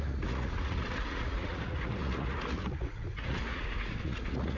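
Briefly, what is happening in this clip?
Wind buffeting the camera microphone over a mountain bike's tyres rolling fast on a loose gravel trail, with frequent knocks and rattles from the bike over bumps.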